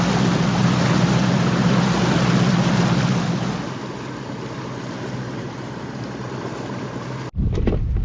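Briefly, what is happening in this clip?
Bass boat running across the water: the outboard motor's steady hum under the rush of wind and water.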